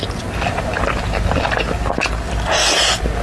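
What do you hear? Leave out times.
Slurping of spicy instant noodles (buldak fire noodles) drawn into the mouth from chopsticks.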